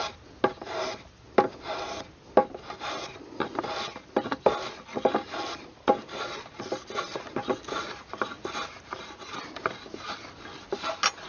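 Hand plane shaving a 4x6 timber beam in repeated short scraping strokes. Each pass takes off a very light shaving to bring the faces square.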